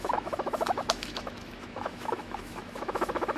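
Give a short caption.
Abyssinian guinea pig vocalizing while being stroked.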